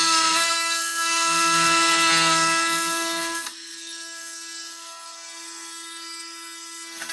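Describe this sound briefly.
Milwaukee M12 FUEL oscillating multi-tool making three plunge cuts into a wooden beam. Loud buzzing while the blade is in the wood, and quieter free-running between cuts.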